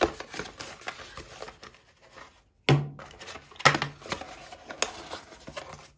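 Cardboard gift-box packaging being opened and handled: rustling and scraping with a series of light knocks and taps as box parts and the plastic earbud charging case are moved and set down on a wooden table.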